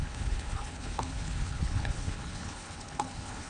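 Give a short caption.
Hail and rain pattering during a ride.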